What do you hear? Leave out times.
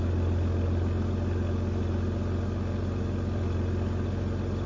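2007 Ford Taurus's pushrod V6 idling steadily at the tailpipes, just after restarting from a Seafoam intake soak, while it clears the cleaner and loosened carbon.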